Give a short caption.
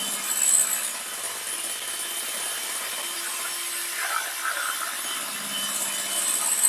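Russell Hobbs electric hand mixer switched on and running steadily, its twin beaters whisking eggs, oil and sugar in a glass bowl until pale and fluffy, with occasional knocks and scrapes of the beaters against the glass.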